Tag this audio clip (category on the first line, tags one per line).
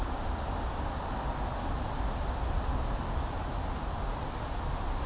Soundscapes > Nature
data-to-sound
natural-soundscape
field-recording
soundscape
artistic-intervention
sound-installation
weather-data
phenological-recording
modified-soundscape
nature
alice-holt-forest
raspberry-pi
Dendrophone